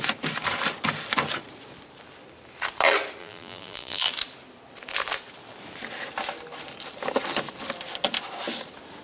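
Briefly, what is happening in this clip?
Duct tape being pulled off the roll and torn, with the plastic door water shield crinkling as it is pressed into place. Many short, sharp rips and clicks at irregular intervals.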